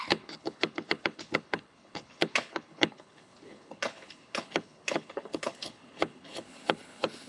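Kitchen knife chopping garlic on a plastic cutting board: quick, sharp knocks of the blade striking the board, several a second, in runs with brief pauses.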